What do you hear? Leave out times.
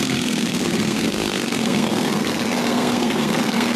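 A pack of alcohol-burning racing kart engines running at race speed.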